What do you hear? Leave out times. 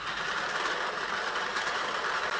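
A few short knocks.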